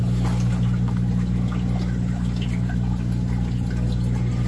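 Steady low hum of running aquarium equipment, with faint drips and trickling of water in the tank.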